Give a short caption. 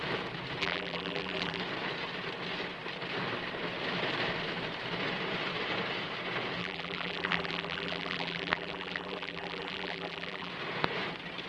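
Heavy rain beating on a car's roof and windscreen, heard from inside the car as a dense, steady hiss.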